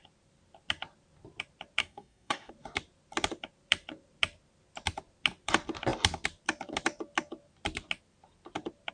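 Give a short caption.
Typing on a 60% mechanical keyboard with lubed switches: quick runs of key clicks and clacks, broken now and then by short pauses.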